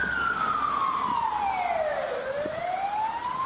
Sound effects > Other mechanisms, engines, machines
Ambulance is on its way. This sound was recorded by me using a Zoom H1 portable voice recorder.